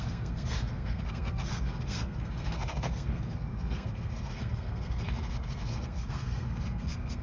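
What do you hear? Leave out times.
A pencil scratching and sliding on sketchbook paper in many short, irregular strokes, over a steady low hum.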